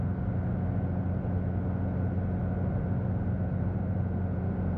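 Cabin drone of a big-turbo Mitsubishi Lancer Evolution X's turbocharged four-cylinder engine cruising at steady revs: a low bass hum, more engine than exhaust, because the exhaust runs through three mufflers and is quiet.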